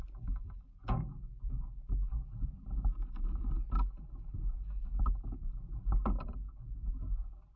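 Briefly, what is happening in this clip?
Water sloshing and slapping against the hull of a small fishing boat at sea, over a steady low rumble, with a few sharp knocks on the boat.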